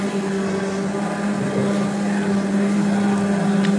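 Electric forklift running with a steady, even electric hum while it carries its load, and a short click near the end.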